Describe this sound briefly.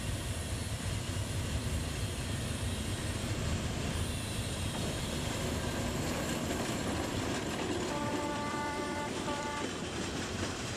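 D12E diesel locomotive hauling a freight train, its engine and rumble growing louder as it approaches and passes.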